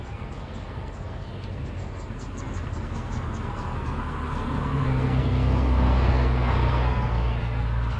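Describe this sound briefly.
A motor vehicle drives past.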